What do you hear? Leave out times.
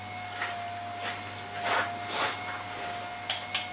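Electric opener driving an up-and-over garage door open: a steady motor whine over a low hum, with a string of short irregular knocks and scuffs.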